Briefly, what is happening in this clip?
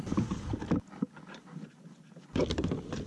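Hands handling and fitting plastic kayak parts, a rudder blade and a round hatch cover: irregular clicks, knocks and rustling.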